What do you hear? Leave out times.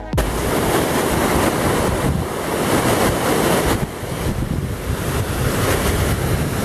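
Whitewater mountain creek rushing and cascading over granite boulders: a loud, steady rush of water.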